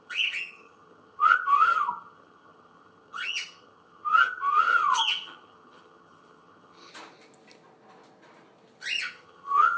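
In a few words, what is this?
cockatiel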